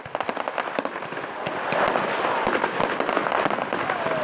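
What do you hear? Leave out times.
Fireworks display.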